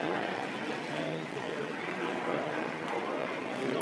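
Crowd chatter: many voices talking at once, a steady murmur with no single voice standing out.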